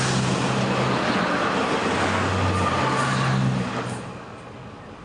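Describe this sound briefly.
Diesel multiple-unit train passing close by on the adjacent track.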